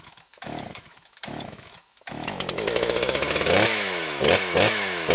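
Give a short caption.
Chainsaw engine: three short sputtering bursts.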